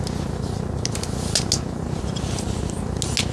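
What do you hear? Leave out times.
Scattered sharp clicks and taps of a carbon-fibre travel tripod being handled and its legs adjusted, several in quick succession now and then, over a steady low background rumble.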